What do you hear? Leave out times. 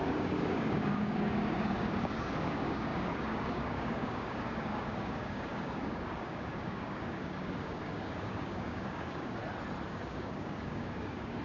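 City road traffic.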